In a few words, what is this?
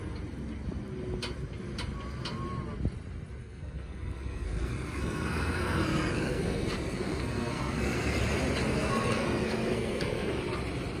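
truck engine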